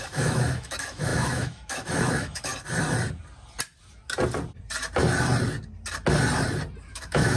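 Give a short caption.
Round file being drawn through the cutters of a skip-tooth chainsaw chain, sharpening it by hand.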